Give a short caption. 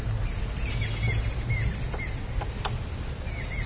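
Small birds chirping in quick repeated high notes, with a few sharp clicks as plastic push clips are worked loose.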